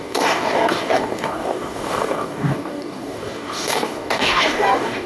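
Eating sounds: a few soft, scattered chewing and mouth noises with light clicks of a utensil against a paper noodle cup.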